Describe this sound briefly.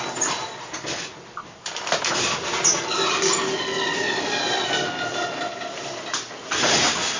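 Hydraulic elevator car running with a steady hum from its pump motor.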